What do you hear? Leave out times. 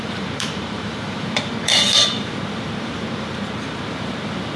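Steady low kitchen background hum.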